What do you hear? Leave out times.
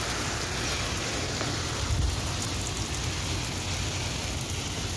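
Water spraying steadily from a garden hose spray nozzle onto a climbing plant's leaves, a wall and soil, a hiss like rain.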